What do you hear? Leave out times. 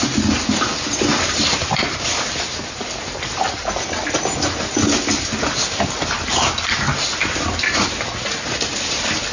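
A litter of French bulldog puppies scrambling around their mother on pen bedding: irregular paw scratching and rustling, with a few brief puppy whimpers.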